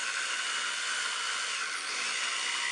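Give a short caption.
Electric jigsaw sawing through a thick rosewood chair seat, a steady buzzing cut with the motor's whine rising and falling as the blade loads in the wood.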